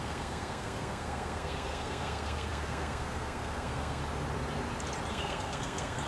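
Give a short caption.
Small songbirds chirping and calling in short, scattered notes.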